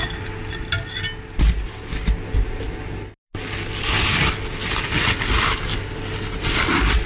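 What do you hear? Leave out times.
A metal slotted spoon clinks against a stainless steel pot several times, with a duller knock a moment later. After a sudden cut, plastic cling film crinkles and rustles as it is handled and pulled back from a pack of sliced bacon.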